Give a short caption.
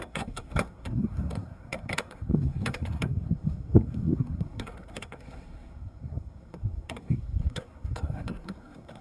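Socket wrench ratcheting in short runs of sharp clicks, with knocks and clinks of the tool against metal, as a side mirror's mounting nuts are snugged up tight.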